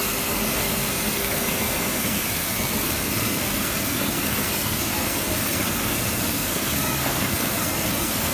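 Steady, even rushing hiss that does not change, strongest in the high end.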